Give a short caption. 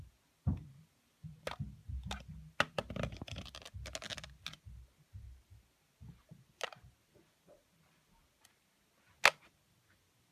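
Irregular clicks, light knocks and rustling from a hand puppet and a plastic toy truck being handled.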